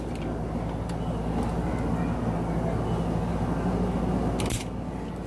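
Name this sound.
desoldering pump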